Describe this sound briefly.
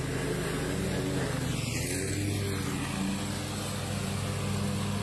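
Small engine of a ride-on oil-palm circle weeder running steadily as the machine drives along, its pitch holding fairly even.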